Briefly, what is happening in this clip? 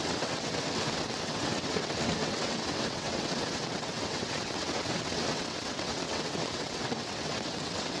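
Heavy rain pouring down onto a wet paved street: a loud, steady hiss.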